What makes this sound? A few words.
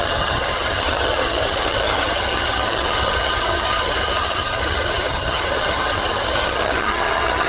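hair dryer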